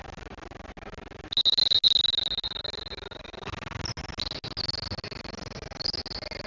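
Referee's whistle blown in one long blast of about two seconds, the signal that stops play, over the hubbub of a gymnasium. Fainter, slightly higher thin tones come and go through the second half.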